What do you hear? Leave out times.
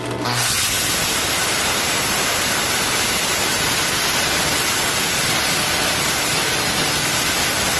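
Angle grinder with a thin cutting disc running steadily against a steel bolt that spins in a benchtop drill press chuck, cutting it to length.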